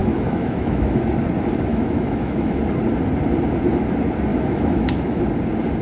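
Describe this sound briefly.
Thunderstorm with long, continuous rolling thunder.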